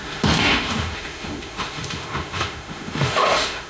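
Packing tape being slit with a blade and pulled off a cardboard box: a sharp rasp about half a second in, then a softer scrape of tape and cardboard near the end.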